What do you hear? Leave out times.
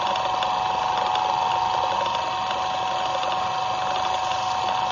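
Wood lathe running steadily with a high motor whine while a bamboo cup is polished on it by hand.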